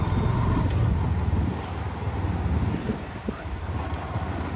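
Steady low rumble of riding a motorcycle on the road, engine and road noise heard from the rider's position.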